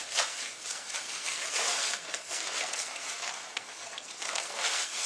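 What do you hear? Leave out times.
Paper towel crinkling and rustling close to the microphone as it is crumpled and rubbed over the mouth and hands, a steady rustle with many small crackles.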